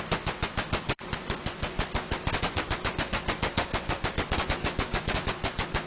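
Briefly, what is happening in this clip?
Ussuri bat calls made audible by a bat detector.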